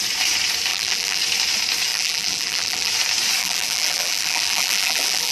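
Hot oil sizzling steadily in a pan as curry leaves, green chillies and dry red Kashmiri chillies fry in it for a tempering.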